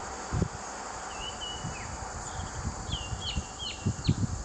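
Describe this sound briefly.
A van approaches on the road.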